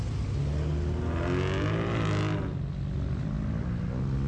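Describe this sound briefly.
Car engines rumbling steadily.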